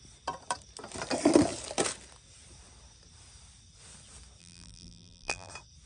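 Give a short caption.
Crickets chirping steadily, with scattered clicks and knocks from a portable butane camping stove being handled and its gas canister fitted.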